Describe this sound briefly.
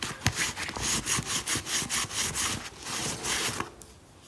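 Adhesive lint roller rolled quickly back and forth over black denim jeans: a rapid crackling rub of many small clicks.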